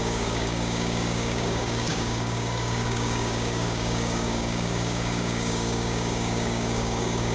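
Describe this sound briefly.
Kubota D722 three-cylinder diesel engine of a Steiner 430 Max tractor running steadily at an even pitch.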